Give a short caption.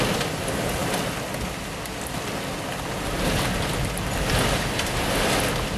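Thunderstorm rain pattering on a window, a dense spatter of drops that swells and eases.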